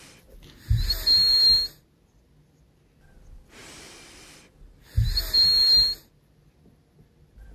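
Slow, even breathing close to the microphone: a faint breath in, then a louder breath out with a thin whistle through it, twice, about four seconds apart.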